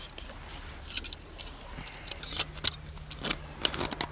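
Thin wire being wrapped and pulled tight around a split wooden log, giving faint scattered metallic clicks and scrapes that come more often in the second half.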